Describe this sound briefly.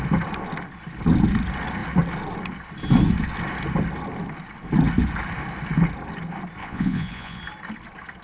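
Double rowing scull underway: water rushing past the hull.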